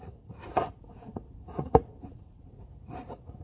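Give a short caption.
Irregular knocks, taps and scraping from an old painted wooden siding board being handled and shifted against a wooden box.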